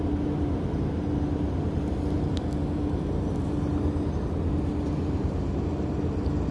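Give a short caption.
Steady low diesel engine rumble of ship machinery.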